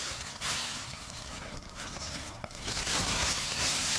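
Black plastic garbage bag rustling and crinkling as it is handled amid brush and dry leaves, loudest in the last second or so, with a couple of sharp clicks.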